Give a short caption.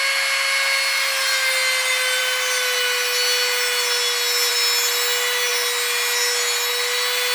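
INGCO mini die grinder (rotary tool) running at full speed with a small abrasive cut-off disc grinding through a steel nail: a steady high motor whine over a harsh grinding hiss, the pitch sagging slightly now and then.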